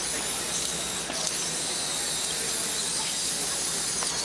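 Electric drive motors of a small competition robot whining, the pitch dipping and rising as it moves, over a steady background din.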